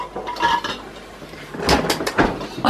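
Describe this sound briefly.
Kitchen clatter of dishes and utensils.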